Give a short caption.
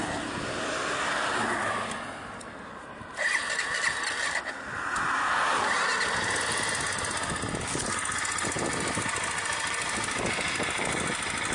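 Honda NX4 Falcon's single-cylinder engine under hard acceleration, revving up and dropping in pitch at each gear change.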